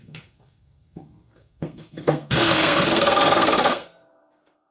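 Pneumatic impact wrench (air gun) hammering for about a second and a half as it runs down and tightens a mower blade bolt, after a few light clicks of handling.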